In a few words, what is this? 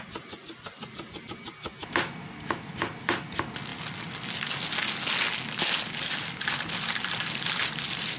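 knife chopping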